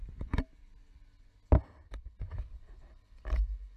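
Camera handling noise: a series of knocks and bangs as the camera is picked up, carried and set down, the loudest bang about two seconds in and another cluster near the end.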